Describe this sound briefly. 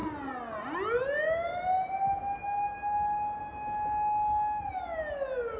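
Vehicle siren wailing loudly in a slow repeating cycle.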